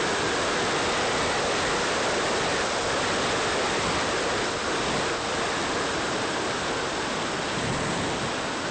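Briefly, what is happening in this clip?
Heavy wind rush on a microphone riding on an electric RC model plane in fast flight, with the motor and propeller's steady whine underneath.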